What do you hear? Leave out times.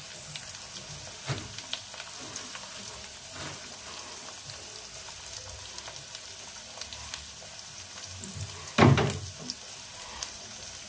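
Chopped tomato, carrot and curry leaves frying in oil in an iron kadhai on a gas stove: a steady sizzle with scattered crackles.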